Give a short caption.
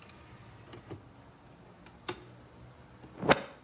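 Sony CMT-HPX9 five-disc CD changer drawer being closed and its changer mechanism working: a series of short mechanical clicks and clunks.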